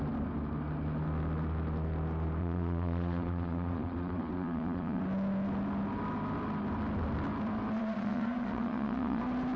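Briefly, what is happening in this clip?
Peugeot 306 race car's engine running hard under racing.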